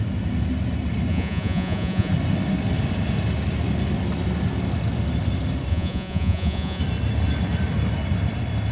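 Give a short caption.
Passenger railway coaches rolling along the track: a steady low rumble of wheels on rails.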